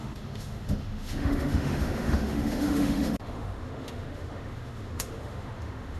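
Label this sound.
draining oil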